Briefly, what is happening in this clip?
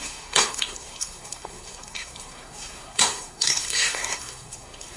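A spoon stirs and tosses sauced jjolmyeon noodles in a large bowl.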